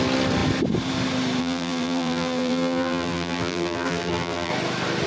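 Radio-controlled model biplane's engine and propeller running at a steady pitch in flight, with a short click about half a second in.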